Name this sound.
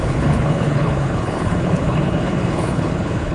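car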